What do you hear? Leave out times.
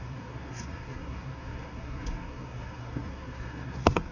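Utility knife cutting the plastic seal on a small card box: faint scraping and small ticks.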